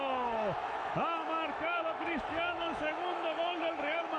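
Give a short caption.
A television commentator's long, held goal cry over a roaring stadium crowd.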